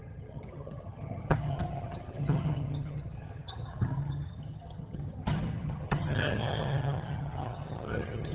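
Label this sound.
volleyball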